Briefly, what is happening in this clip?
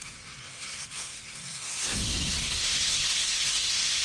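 Stovetop pressure cooker letting off steam.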